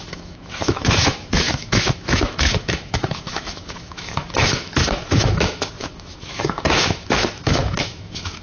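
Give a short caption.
A deck of large oracle cards being shuffled by hand: a fast run of card flicks and slaps in bursts.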